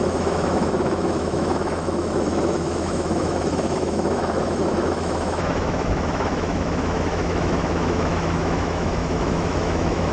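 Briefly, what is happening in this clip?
Coastguard helicopter hovering close overhead, a loud, steady rotor and engine din, mixed with rushing wind and sea from the lifeboat under way.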